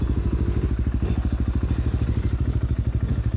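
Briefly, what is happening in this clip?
A 2019 KTM 450 XC's single-cylinder four-stroke engine running under load on a dirt trail.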